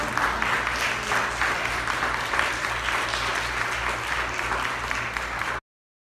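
Congregation applauding: a steady wash of many hands clapping that stops abruptly about five and a half seconds in.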